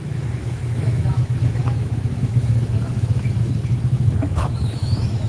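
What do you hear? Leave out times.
Steady low rumble of distant road traffic.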